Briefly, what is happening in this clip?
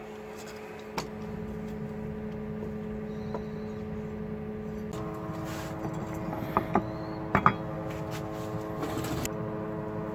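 Steady mechanical hum.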